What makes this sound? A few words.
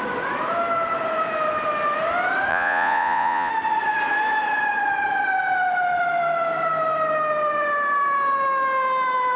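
siren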